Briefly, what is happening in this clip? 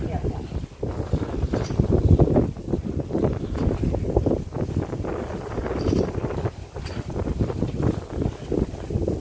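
Bicycle ridden over a stone-paved street, an uneven rattling and rumble from the bike and its wheels on the paving slabs.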